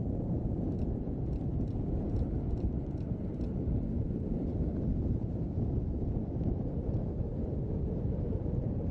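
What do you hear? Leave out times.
Wind buffeting the microphone: a loud, steady, low rumble that does not change.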